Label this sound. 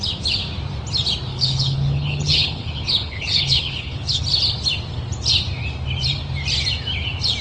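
birds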